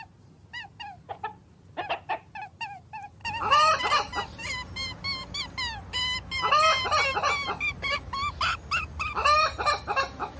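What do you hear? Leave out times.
Chickens calling: a few sparse chirps.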